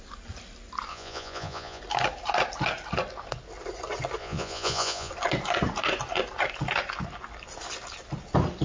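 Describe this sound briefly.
Dogs chewing and crunching mealworms from a stainless steel bowl, in irregular clusters of crisp crunches with short pauses between.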